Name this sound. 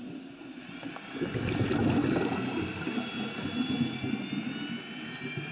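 underwater ambience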